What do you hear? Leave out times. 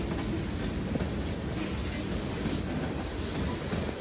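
Freight train of tank cars rolling steadily past at a grade crossing: a continuous rumble and clatter of steel wheels over the rail joints.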